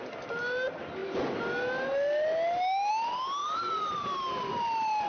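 A siren giving one slow wail: its pitch rises smoothly for about two seconds, peaks mid-way, then slides slowly back down. A few short steady notes come before it in the first second or so, over crowd noise.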